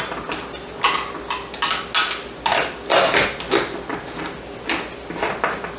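A self-burping fermentation lid being screwed onto a glass mason jar, giving a run of irregular clicks and scrapes as it turns on the threads.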